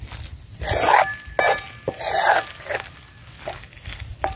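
A metal spoon stirs and scrapes a thick sorrel-leaf curry around a metal wok in a few rough strokes. Light clinks of spoon on pan leave the wok ringing briefly.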